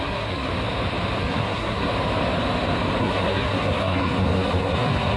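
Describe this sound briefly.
Alsthom ADD-class diesel-electric locomotive's engine running as it approaches, growing steadily louder.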